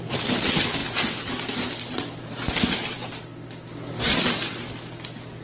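Small dry rings rustling and clattering as an animal digs and burrows through a tub full of them, in uneven bursts with a louder surge about half a second in and another past the middle.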